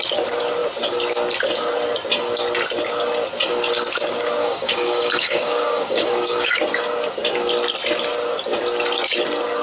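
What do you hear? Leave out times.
Electrolux Turbo LT12B top-loading washing machine agitating a load at its high water level.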